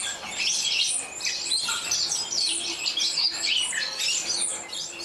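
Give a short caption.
European goldfinch chicks begging at the nest while the parents feed them: a constant, dense chatter of short, high-pitched chirps.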